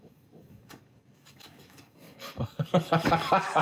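Laughter: a quick, even run of short laughs that starts a little past halfway, after a quiet stretch with a few faint clicks.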